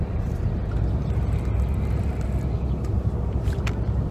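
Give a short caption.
Wind rumbling steadily on the microphone at the water's edge, with a few faint sharp clicks.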